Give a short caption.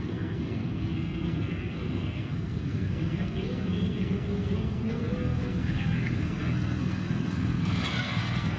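Police motorcycle engines running as they ride past.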